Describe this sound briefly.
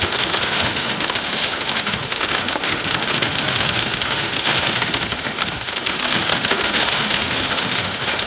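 Heavy wind-driven rain from a supercell's downpour pelting a vehicle, a dense, steady patter and hiss that stays even throughout.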